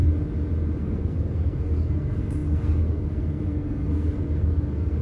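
Apheresis cell-separator machine running during stem-cell collection: a steady low hum and rumble with a faint constant tone.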